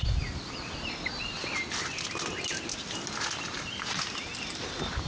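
Outdoor ambience with many small bird chirps and twitters, and a scattering of sharp clicks about one and a half to four and a half seconds in, plus a couple of low thumps.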